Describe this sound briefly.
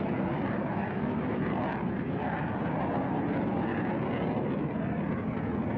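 Jet noise from an F/A-18 Hornet's twin turbofan engines as the fighter flies past: a loud, steady rushing roar with no tone to it. It changes abruptly a few times and is duller.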